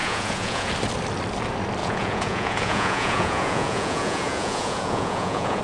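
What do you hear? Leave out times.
A Range Rover driving through a shallow ford, its tyres swishing and splashing through the water.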